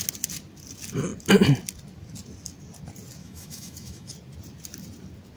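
A small knife cutting wild cress stems low in the grass among dry twigs: faint scratching and rustling with small clicks. A brief vocal sound comes about a second in.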